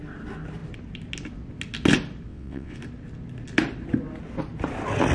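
A cardboard shipping box being handled and opened on a tabletop: a few sharp knocks and taps of the cardboard, then a louder, longer scraping rustle of cardboard near the end.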